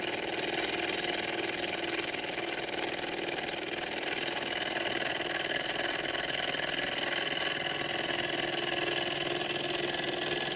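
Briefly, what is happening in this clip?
Small model alpha-type Stirling engine running fast and steady on an oxyhydrogen (HHO) torch flame, driving a tiny DC motor as a dynamo: a continuous mechanical whir with a steady whine.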